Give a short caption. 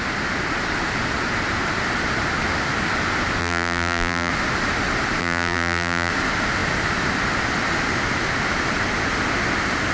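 Steep waterfall pouring over a rock face.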